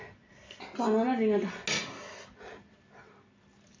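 Eating at a table: a woman's voice sounds briefly about a second in, then a single sharp clink of a metal fork against a small steel bowl. Quieter eating sounds follow.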